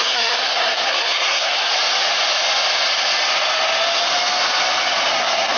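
Turbofan engines of an Airbus A330-900neo (Rolls-Royce Trent 7000) running on the runway: a loud, steady rushing roar with a faint whine that rises slightly in pitch about three and a half seconds in.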